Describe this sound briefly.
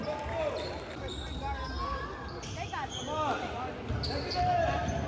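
Live game sound of a basketball being dribbled on a hardwood gym floor, with many short sneaker squeaks as players cut and stop, and scattered voices of players and spectators.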